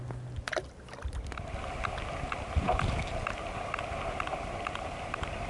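Distant sperm whale echolocation clicks heard through a hydrophone: faint, evenly spaced clicks, about three a second, over a steady hiss of underwater noise. The hiss and clicks come in about a second in.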